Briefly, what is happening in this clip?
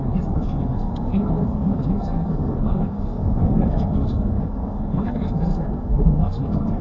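Road and engine noise inside a moving car's cabin, steady throughout, with a voice talking faintly underneath.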